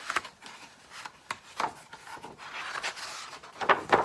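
Paper pages of a hardcover picture book being turned by hand, rustling, with several sharp crackles and flaps, two of them close together near the end.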